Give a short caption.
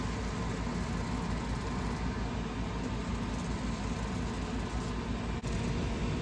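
Cobbler's multi-wheel shoe finishing machine running steadily, its motor and spinning sanding wheels and brushes making a constant mechanical hum.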